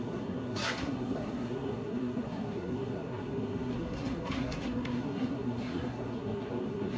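Wort sloshing inside a one-gallon glass fermenter jug as it is rocked back and forth to aerate it, with a sharp click about half a second in, over a steady background hum.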